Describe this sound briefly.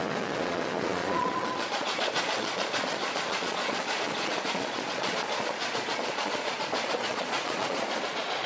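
Durango & Silverton narrow-gauge passenger cars rolling past with the clickety-clack of wheels over rail joints.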